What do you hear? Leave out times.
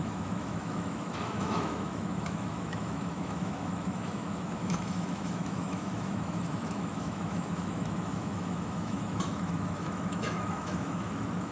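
Steady, loud background rumble with a faint high whine, with a few light clicks of utensils on a plate.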